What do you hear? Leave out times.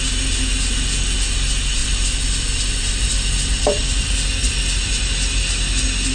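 Steady hiss over a low hum.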